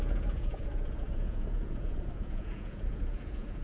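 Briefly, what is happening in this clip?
Low rumble of road traffic.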